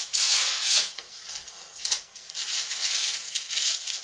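Crinkly rustling and rubbing as a wrapper or liner is pulled off and handled around a loaf of homemade soap, in two stretches about two seconds apart, with a light knock near the start.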